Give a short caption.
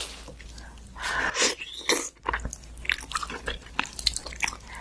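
Close-miked chewing and biting of tender, pressure-cooked muscovy duck meat eaten by hand from a spicy stew, with wet mouth smacks and sharp clicks.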